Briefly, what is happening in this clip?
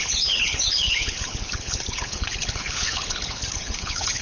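Steady rustling and handling noise with many small clicks as a puppy tugs at a rag in the grass. Short bursts of high, quickly falling bird chirps come a few times.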